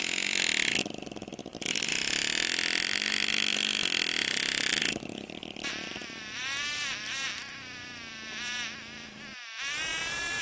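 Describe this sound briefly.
Engraving graver buzzing in on-off bursts as it cuts scrollwork into a sterling silver ring.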